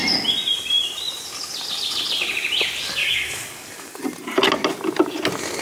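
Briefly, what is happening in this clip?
Forest birds chirping.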